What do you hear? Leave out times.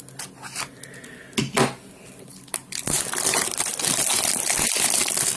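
Cellophane shrink-wrap being torn off a CD jewel case: a few soft clicks of plastic.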